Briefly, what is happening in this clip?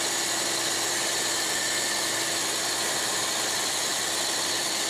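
Dumore tool post grinder running at high speed, its wheel grinding the tip of a hardened steel lathe center that the lathe turns slowly against it. The center is being reground to a 60-degree point. The sound is a loud, steady whine and grinding hiss that runs without a break.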